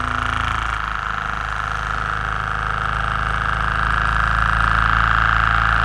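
Small model Stirling engine running on an alcohol flame and turning its mini generator: a steady mechanical hum, growing slightly louder toward the end.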